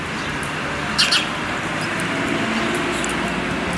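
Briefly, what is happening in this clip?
Outdoor street ambience.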